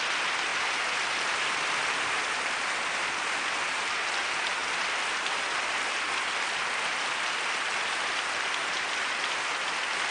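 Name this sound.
noise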